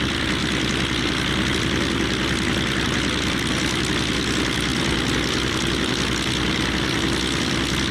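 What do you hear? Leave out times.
De Havilland Dragon Rapide biplane's twin piston engines running at taxi power, a steady propeller drone.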